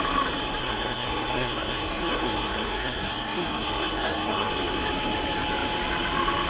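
Stock 550 brushed motor and geared drivetrain of an HG P408 RC crawler running, a steady whine over a continuous noisy rumble; the whine stops abruptly near the end.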